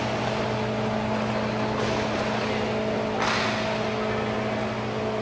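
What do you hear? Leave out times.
A steady machine hum, like large ventilation equipment, fills an indoor hockey rink, with a few brief swishes and scrapes of inline hockey play.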